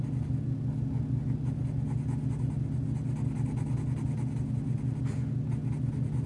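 Red colored pencil scratching on drawing paper as a stripe is colored in, over a steady low hum.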